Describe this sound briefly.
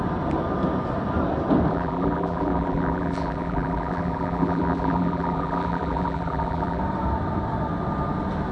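Melbourne Metro suburban electric train running at speed, heard from inside the carriage as another Metro train runs alongside: a steady rumble of wheels on rails with a steady whine.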